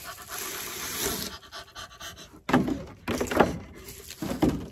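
Bubble wrap and plastic rustling as a wrapped framed print is pulled from its box. About halfway in come a few loud, heavy, excited breaths, the loudest sounds here.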